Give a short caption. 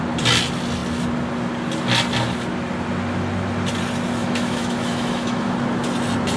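Microwave oven running with a laptop motherboard, video card and CPU inside: a steady electrical hum broken by sharp crackles and snaps of arcing.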